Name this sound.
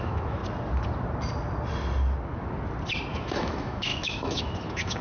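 tennis ball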